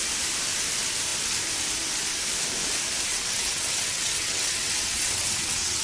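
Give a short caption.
Kato N-scale 500 series Shinkansen model train running around the track.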